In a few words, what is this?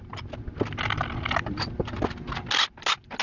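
impact driver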